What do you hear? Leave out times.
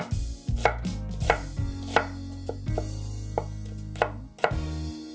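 Chef's knife dicing an onion on a wooden cutting board.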